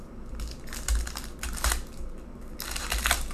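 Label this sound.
card pack wrapper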